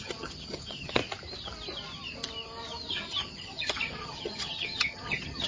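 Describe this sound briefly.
Chickens clucking, with many short high chirps throughout and a steady high hum behind them. Close-up eating sounds and sharp clicks come on top.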